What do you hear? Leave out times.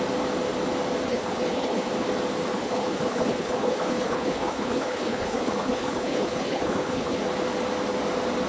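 TIG welding arc burning steadily: an even hiss with a steady mid-pitched hum running under it.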